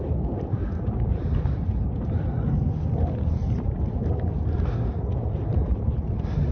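Wind buffeting a phone's microphone outdoors: a steady low rumble.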